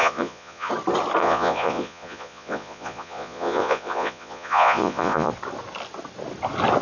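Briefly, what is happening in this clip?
Water slapping and lapping against the hull of a small boat, in irregular splashes.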